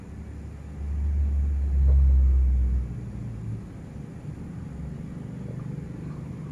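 A deep low rumble that swells about a second in, is loudest for roughly two seconds, then drops back to a faint low hum.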